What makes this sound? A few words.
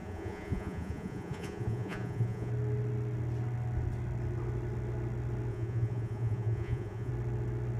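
elevator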